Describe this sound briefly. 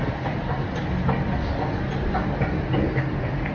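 1995 O&K RT-HDLS escalator running.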